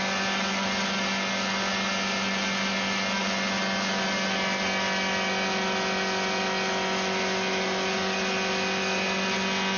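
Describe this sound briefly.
Fiat 128 racing car's 1100 cc four-cylinder engine at full throttle, heard from inside the cockpit.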